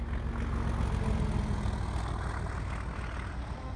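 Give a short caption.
Class 37 diesel locomotives sounding the horn.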